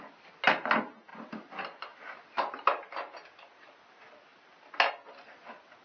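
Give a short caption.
Hand-handled plastic and metal parts in a car's engine bay clicking and clattering in irregular knocks.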